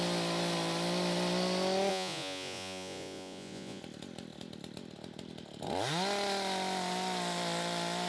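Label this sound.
chainsaw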